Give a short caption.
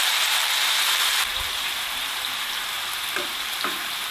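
Grated fresh tomato poured into a hot frying pan of pollock and fried vegetables, sizzling loudly in the oil.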